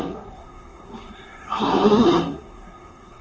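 A man's brief, breathy voice sound about two seconds in, following the trailing end of a spoken word, over faint room noise.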